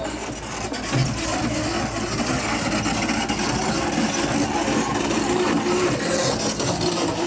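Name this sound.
machinery engine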